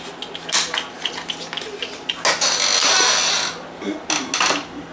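A small cardboard servo box being handled and opened: scattered clicks and taps, with a rustling scrape lasting about a second that starts about halfway through.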